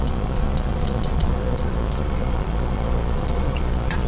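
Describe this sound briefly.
Computer mouse clicking at irregular intervals.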